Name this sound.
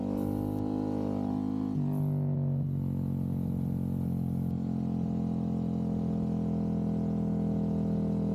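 motorcycle exhaust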